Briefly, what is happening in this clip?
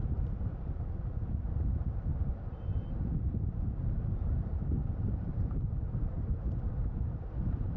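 Wind buffeting the microphone of a moving bicycle, with a steady low rumble of road and traffic noise.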